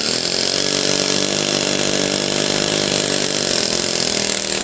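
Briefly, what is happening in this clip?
Husky pneumatic air hammer with a fuller bit hammering rapidly into red-hot steel on the anvil, shaping the groove of a bottom swage block.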